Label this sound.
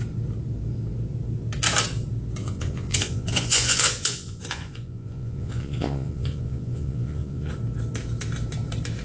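parts handling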